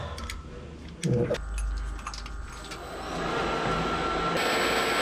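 A machine running with a steady whirring rush and a thin whine. It builds up over the second half and gets suddenly louder about four and a half seconds in, after a couple of short knocks and a low rumble early on.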